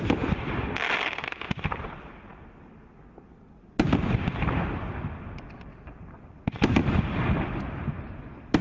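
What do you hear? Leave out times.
Multi-shot fireworks cake firing.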